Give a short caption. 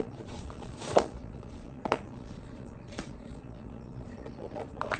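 Hands handling a small cardboard jewellery box and its satin ribbon: soft rustling with a few sharp light clicks and taps.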